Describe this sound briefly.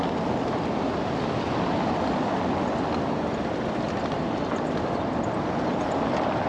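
Steady street traffic noise, cars driving around a cobbled roundabout, swelling gently up and down.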